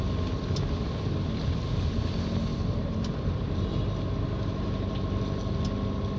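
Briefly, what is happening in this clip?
Car driving on a wet street, heard from inside the cabin: a steady low engine and road rumble with a faint even hum.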